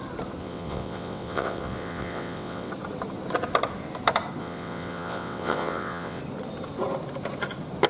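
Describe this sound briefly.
Scattered clicks and knocks from a small screwdriver and a plastic charge-controller case being handled while wires are fastened into its screw terminals.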